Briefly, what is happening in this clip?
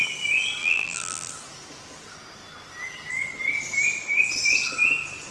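Forest birds calling.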